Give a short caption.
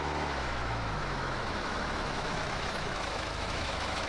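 Hyundai SUV driving up with its engine running and a rush of tyre and road noise, the engine note falling a little as it slows.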